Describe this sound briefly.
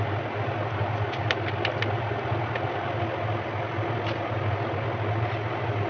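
A steady low mechanical hum, like a motor running, that holds the same level throughout, with a few faint clicks.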